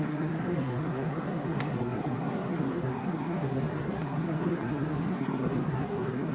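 Airliner cabin noise in cruise flight: a steady rumble of jet engines and airflow heard from inside the cabin, with a faint click about one and a half seconds in.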